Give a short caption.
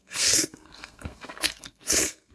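Close-miked eating of black bean noodle sauce and green onion kimchi: wet chewing and mouth sounds, with a wooden spoon and chopsticks scraping the leftover sauce together on the plate.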